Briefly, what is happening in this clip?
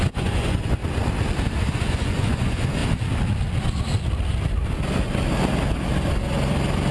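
Sodi RT8 rental go-kart engine running hard under racing load, heard from an onboard camera on the kart, with wind and vibration noise over it. The engine note climbs a few times as the kart accelerates out of corners.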